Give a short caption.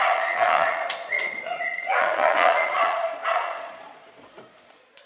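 Several small dogs barking and yelping one after another.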